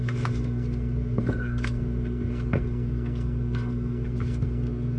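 Microwave oven running with a steady low hum, while crisp lettuce leaves rustle and snap as they are torn by hand and dropped into a bowl.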